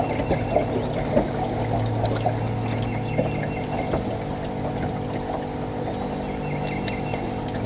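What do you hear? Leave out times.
Small metallic clicks and ticks of pliers working a hook out of a catfish's mouth, over a steady mechanical hum and trickling water.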